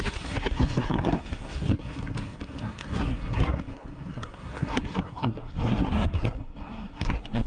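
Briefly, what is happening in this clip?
Sound picked up by a camera strapped to a running dog's harness: the dog panting, with branches and grass brushing and scraping over the camera and the harness jostling with each stride in a dense, irregular clatter.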